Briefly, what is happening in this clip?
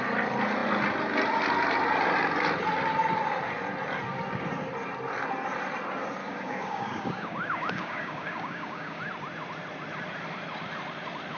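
Propeller airplane engine running, its pitch wavering up and down.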